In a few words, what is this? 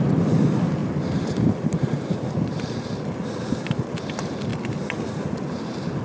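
wind noise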